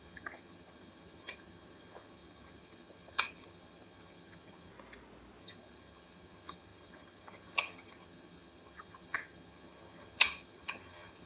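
Metal spoon clinking against a ceramic cereal bowl, with quiet chewing of cereal: a handful of short, sharp clicks spread out with quiet gaps between, the loudest near the end.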